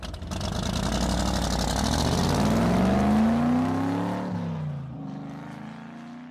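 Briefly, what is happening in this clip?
A vehicle engine picks up speed.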